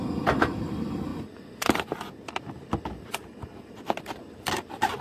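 Coleman propane camp stove burner running with a steady low rush under a kettle, cutting off about a second in. Then come scattered clicks, taps and crinkles from a plastic water bottle being handled.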